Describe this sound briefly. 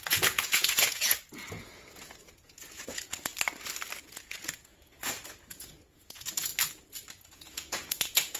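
Insulating tape being ripped and peeled off a small transformer's copper windings: a crinkling, tearing sound in irregular bursts. Sharp clicks come in among the tearing as cutters snip at the tape and lead wires.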